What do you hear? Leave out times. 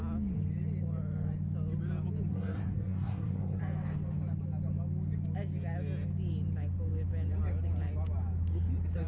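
A bus engine drones steadily inside the cabin. Its pitch shifts with gear changes.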